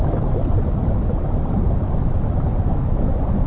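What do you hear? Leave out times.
Steady low underwater rumble of moving water, with faint scattered ticks.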